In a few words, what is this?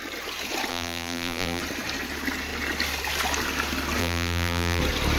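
spring water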